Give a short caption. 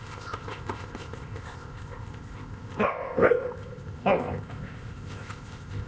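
Dogs barking and yelping during rough play.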